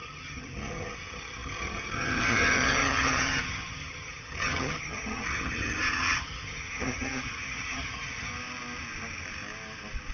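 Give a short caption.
KTM 150 SX two-stroke motocross engine being ridden hard, its revs rising and falling over and over through throttle and gear changes.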